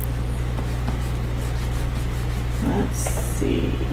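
Wacom pen scratching on the drawing tablet in faint short strokes, over a steady electrical hum, with a brief low murmur about three seconds in.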